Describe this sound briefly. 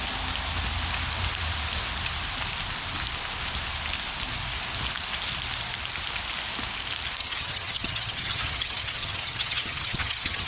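Steady rain falling, a dense patter of many small drop ticks over a low, steady rumble.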